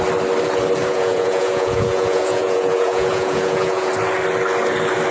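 Pumped water gushing from a large outlet pipe into a water tank, with the steady hum of the belt-driven electric pump running underneath.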